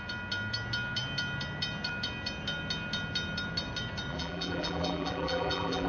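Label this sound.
crossing bell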